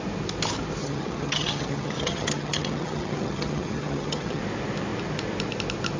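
Small, sharp, irregular clicks from a lipstick tube being handled: the cap pulled off and the base twisted to wind the lipstick up, over a steady low background hum.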